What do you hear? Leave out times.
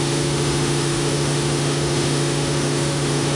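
Pressure washer engine running steadily.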